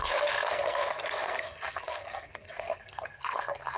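Coolant poured from a jug through a funnel into the engine's cooling system, splashing and trickling unevenly; loudest at first, with another surge near the end.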